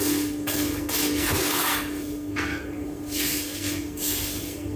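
Water heating to a boil in an electric rice cooker: uneven hissing and bubbling in short bursts over a steady hum, with a soft knock about one and a half seconds in.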